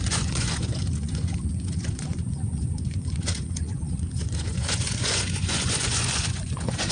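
Thin plastic bag of kerupuk crackers crinkling and rustling in irregular bursts as it is handled and opened, busiest a little past the middle, over a steady low background rumble.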